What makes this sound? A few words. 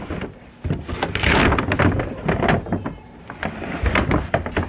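paper bag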